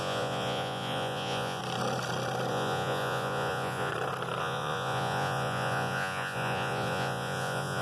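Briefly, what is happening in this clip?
Scroll saw running steadily with a number 9 blade, cutting slowly through walnut on a 30-degree bevel: an even motor hum with the buzz of the blade in the wood.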